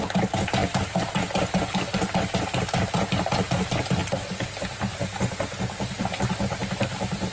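Wire balloon whisk beating a batter in a stainless steel bowl, the wires clicking against the metal in a quick steady rhythm of about four or five strokes a second, a little softer in the second half.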